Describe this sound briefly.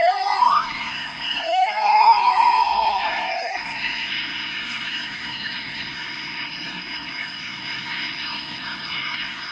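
Tropical forest ambience.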